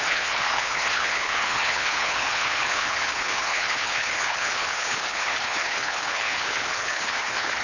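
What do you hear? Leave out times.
Studio audience applauding steadily and at length.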